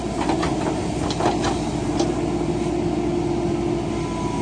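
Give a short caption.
JCB backhoe loader's diesel engine running steadily as the backhoe arm digs and swings loads of soil, with a few sharp metallic knocks.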